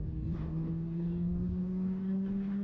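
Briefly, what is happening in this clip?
Honda CBR600RR's inline-four engine through a Yoshimura RS-5 exhaust, heard from on the bike with wind noise. It runs steadily.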